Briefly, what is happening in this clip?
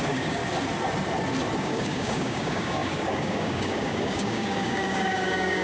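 South Western Railway Class 455 electric multiple unit running in along the platform over wheel and track noise.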